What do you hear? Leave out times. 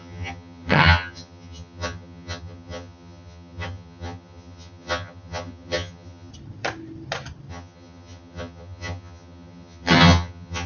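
Tarot cards being shuffled by hand: a run of light, irregular clicks and taps of card edges.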